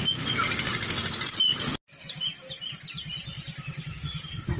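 A truck's engine runs with a loud, low rumble as it crosses the tracks. The sound then cuts off suddenly and gives way to birds chirping over a quieter, pulsing idle of a waiting vehicle's engine. A steady high tone begins near the end.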